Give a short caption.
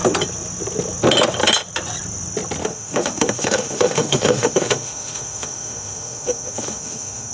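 Scattered clicks, knocks and clatter of metal and plastic parts as a car's battery bracket, battery tray and battery are set back in place under the hood.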